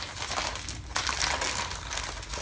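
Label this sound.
plastic packaging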